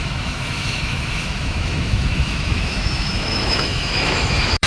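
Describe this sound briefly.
A-10 Thunderbolt II's twin TF34 turbofan jet engines.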